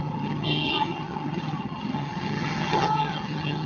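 Busy street crowd: many passers-by talking at once, with a motor vehicle passing by about two to three seconds in.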